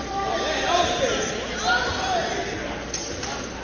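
Indistinct voices of spectators and coaches calling out over one another, echoing in a large gym hall, with one sharp click about three seconds in.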